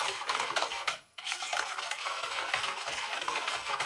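Stainless-steel balloon whisk beating a runny egg, sugar, yogurt and oil batter in a plastic bowl: fast, steady swishing strokes with a brief break about a second in.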